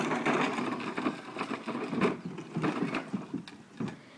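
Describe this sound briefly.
Small plastic toy wheels rolling over a gravel yard: a continuous crunching rattle peppered with sharp clicks from stones.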